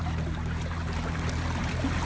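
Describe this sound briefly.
A small boat's motor running with a steady low hum over rushing, splashing water.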